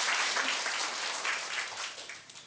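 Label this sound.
applause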